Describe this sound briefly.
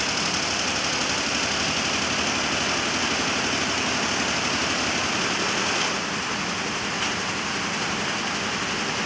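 A 24-head Barudan embroidery machine started from its control panel: a couple of clicks.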